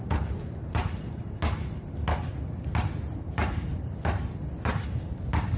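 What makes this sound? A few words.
basketball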